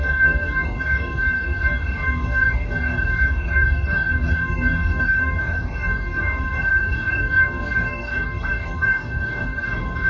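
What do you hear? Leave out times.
Railroad crossing bells ringing steadily over the low rumble of a passing train.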